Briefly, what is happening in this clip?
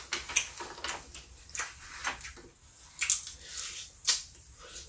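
Wet mouth smacks and sucking sounds of someone eating seafood boil by hand, coming as short irregular clicks.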